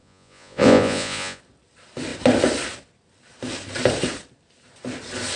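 Hands working bread dough and unmixed flour in a plastic bowl: four rhythmic strokes about a second and a half apart, each starting with a sharp knock and trailing off in a rubbing scrape.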